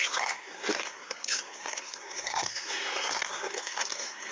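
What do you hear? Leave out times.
Hard ice coated in matcha powder being bitten and crunched in the mouth, close up.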